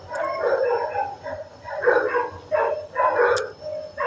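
Dogs barking in a shelter kennel block, short bursts of barks about once a second.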